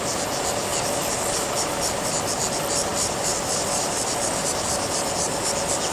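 Insects calling in a high-pitched chorus with a fast pulsing rhythm, over a steady low hum.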